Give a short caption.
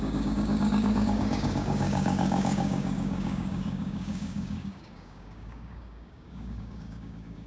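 BNSF coal train's diesel locomotives running past at a distance.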